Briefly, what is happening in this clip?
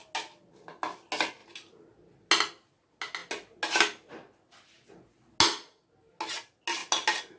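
A metal spoon scraping and knocking against a perforated stainless steel conical strainer as it presses wet beetroot pulp through the holes.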